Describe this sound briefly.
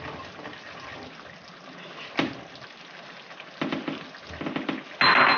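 Long beans stirred into a simmering pot of vegetable stew with a spoon: a faint steady simmer under irregular knocks and clinks of the spoon and dishes against the pot.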